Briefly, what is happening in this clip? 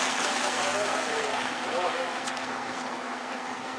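A boat's motor running with a low steady hum, under the rush of water along the hull, as the boat moves slowly through the water.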